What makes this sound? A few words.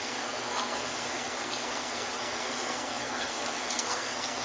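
outdoor ambience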